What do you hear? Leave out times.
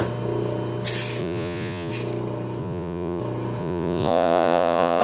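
An Ankarsrum stand mixer hums steadily on low as it kneads a large batch of bread dough.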